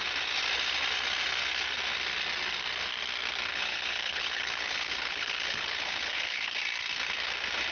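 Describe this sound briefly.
Handmade RC scale model wood chipper (Wüst Hacker replica) running steadily, chipping branches fed into its infeed, an even mechanical clatter without a break.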